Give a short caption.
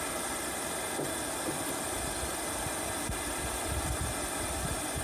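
Steady hum of the forge's small electric air blower.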